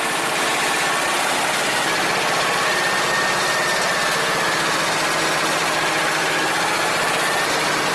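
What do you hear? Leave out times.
Air-cooled two-cylinder diesel engine of a Deutz D25 tractor running steadily while driving, heard from the driver's seat; its pitch rises and falls a little now and then.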